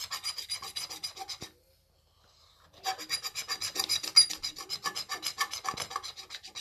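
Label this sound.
knife scraping glass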